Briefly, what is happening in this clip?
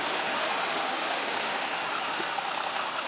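Diesel farm tractor pulling a plough through stubble.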